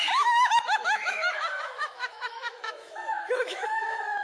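High-pitched human laughter: a quick run of about eight giggles in the first two seconds, then looser, scattered laughing sounds.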